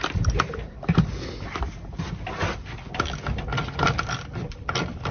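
Ratchet spanner with a large socket winding a nut down onto a washer on a bolt through timber, the pawl clicking in quick irregular runs as the nut is nipped tight and the washer compresses into the wood.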